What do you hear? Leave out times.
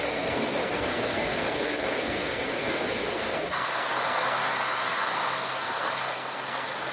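Bench grinder running while a small steel plane screw, held in pliers, is pressed against its spinning wheel to clean it: a steady whirring, hissing grind.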